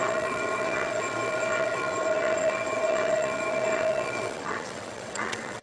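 Garden-scale model locomotive's sound-system horn blowing one long steady blast lasting about four and a half seconds. After a sudden break near the end, a lower two-note horn starts and dips slightly in pitch.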